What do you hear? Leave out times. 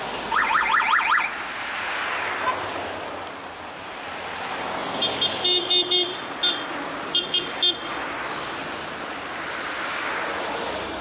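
A convoy of classic cars, among them a Lada and Trabants, driving past one after another, each one a rise and fall of engine and tyre noise. Horns toot along the way.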